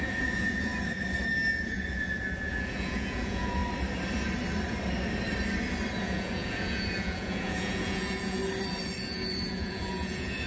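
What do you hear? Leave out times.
Empty ethanol tank cars of a freight train rolling past: a steady rumble of steel wheels on the rails.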